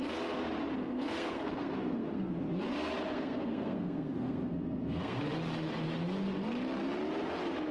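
Maserati GranTurismo's Ferrari-derived V8 with a deleted exhaust, revved three times, each rev rising and falling back quickly. Near the end the revs climb more slowly as the car pulls away, in a concrete parking garage.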